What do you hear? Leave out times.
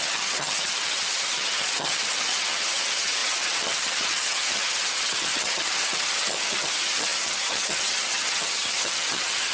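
Maltese ground-firework wheel (nar tal-art) burning, its ring of spark fountains giving a loud, steady hiss with a few sharp cracks.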